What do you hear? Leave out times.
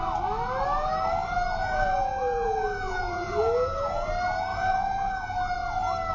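Fire truck sirens, heard from inside the cab. Several siren tones overlap.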